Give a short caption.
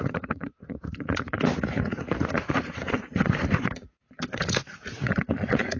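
Headset microphone being handled: hands rubbing and adjusting the headset right at the mic make a loud, dense run of clicks and scrapes in several bursts.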